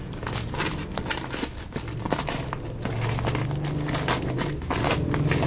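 Plastic courier mailer crinkling and crackling irregularly as it is pulled and torn off a cardboard-wrapped box, with a sharper crackle near the end.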